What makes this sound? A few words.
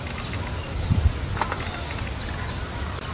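birds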